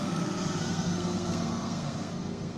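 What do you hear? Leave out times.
Tracked hydraulic excavator's diesel engine running steadily as it digs out a ditch, with a few sharp knocks along the way.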